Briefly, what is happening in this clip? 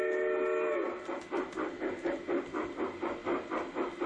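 G-scale model steam locomotive's onboard sound unit playing a rhythmic steam chuff as the train runs on the track.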